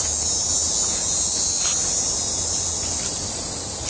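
Steady high-pitched drone of summer insects, unbroken throughout, with two faint clicks, one about one and a half seconds in and one near the end.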